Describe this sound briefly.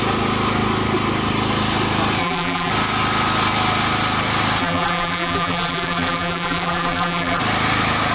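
Engine running steadily at an even idle, a constant low hum that never changes speed.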